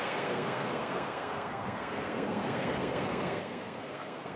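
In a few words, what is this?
ocean waves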